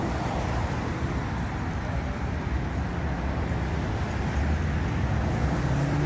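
Cars driving by with steady road noise; near the end a patrol car accelerates past, its engine note rising.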